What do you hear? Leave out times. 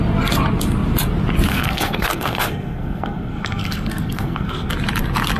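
Plastic wrapping crinkling and small items clicking as a leather amenity-kit pouch is handled and opened.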